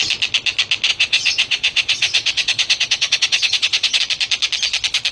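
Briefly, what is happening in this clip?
Javan kingfisher (tengkek buto) giving a long, very rapid rattling chatter of evenly repeated notes.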